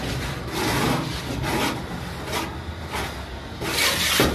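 Tool scraping over wet cement plaster on a ceiling beam while its edge is trued with a straightedge: several short scraping strokes about a second apart, the loudest near the end.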